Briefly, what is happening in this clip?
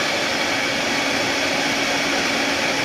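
Electric hand mixer running at full speed, its beaters whipping cream that has thickened to stiff peaks, a steady motor whine.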